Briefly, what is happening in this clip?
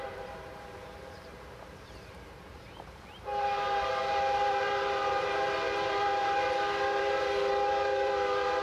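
Multi-chime air horn of an approaching BNSF GE Evolution-series locomotive sounding two long blasts, a chord of several steady tones.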